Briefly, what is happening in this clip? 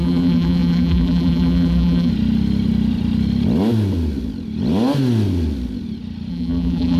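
2023 Yamaha MT-09's inline three-cylinder engine idling steadily through an SC Project CR-T carbon slip-on exhaust with a cat-delete link pipe.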